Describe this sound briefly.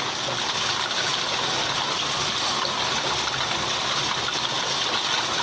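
Heavy rain pouring steadily in a storm, an even continuous hiss.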